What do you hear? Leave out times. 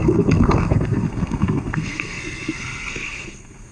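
Scuba diver breathing through a regulator underwater.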